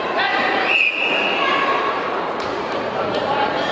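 Voices and chatter echoing in a large sports hall, with a short, high, steady whistle blast about a second in.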